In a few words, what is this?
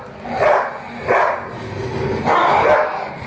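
dog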